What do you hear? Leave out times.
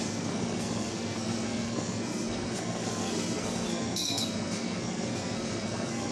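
Inside an MTR M-Train car.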